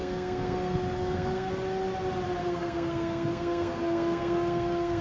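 Bixler 3 RC plane's brushless electric motor and pusher propeller whining steadily in flight, heard from an onboard camera with wind rushing over it. The pitch drops slightly about two and a half seconds in.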